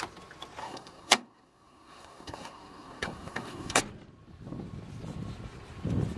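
Scania truck cab door being shut with a sharp click about a second in, then a second sharp click a few seconds later. Low rumbling handling noise follows near the end.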